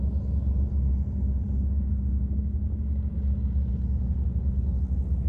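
A column of tracked armoured vehicles, self-propelled howitzers followed by tanks, driving past. Their diesel engines and tracks make a steady, loud low rumble with a constant hum.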